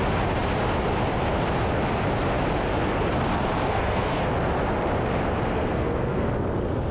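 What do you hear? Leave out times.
Motorbike riding at road speed: wind rushing over the microphone with the engine running underneath.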